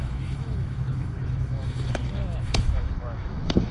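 Outdoor ball-field ambience: a steady low wind rumble and faint distant voices, broken by a few sharp pops of baseballs striking leather gloves, the loudest near the end.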